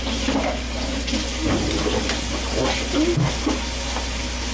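Scattered light knocks and clicks of kitchen things being handled on a counter, with one louder thump about three and a half seconds in, over a steady low hum.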